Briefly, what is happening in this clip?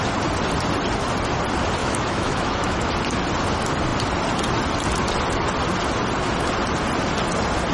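Steady rain: a dense, even hiss of falling water with scattered sharper drop ticks.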